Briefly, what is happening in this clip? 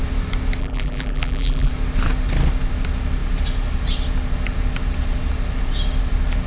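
Eurasian tree sparrows at a seed tray.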